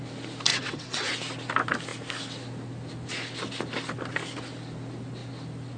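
Paper pages of a booklet being turned by hand, rustling and swishing in two spells, about half a second in and again around three seconds in.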